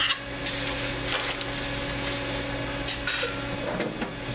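Fast-food kitchen equipment humming steadily, with a few short knocks and clatters on top.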